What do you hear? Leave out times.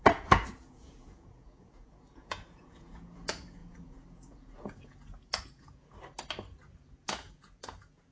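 Metal spoon scooping crushed tomatoes from a tin can and knocking against the can and the blender cup: a string of irregular clinks and taps.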